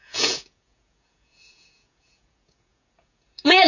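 A single short, sharp breath noise from a woman about half a second in, a quick puff of air much quieter than her voice; she starts talking again near the end.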